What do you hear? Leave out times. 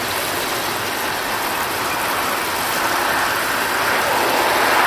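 Coal train's hopper cars rolling past: a steady rumble and clatter of steel wheels on the rail.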